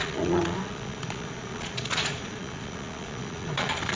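Plastic wrapper of an Indomie Mi Goreng instant noodle packet crinkling as it is torn open and handled. The crinkles come in a few short spells: at the start, about one and a half seconds in, and again near the end.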